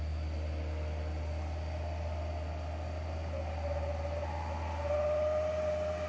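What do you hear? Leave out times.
Engine of a Mitsubishi pickup, its bed loaded with passengers, climbing a steep hill: a steady low engine drone.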